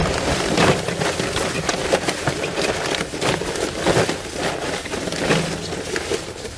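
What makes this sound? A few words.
paper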